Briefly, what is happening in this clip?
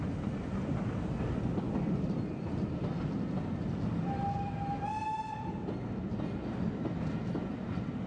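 Heritage passenger train's coaches rolling past as it departs, wheels rumbling and clicking over the rail joints.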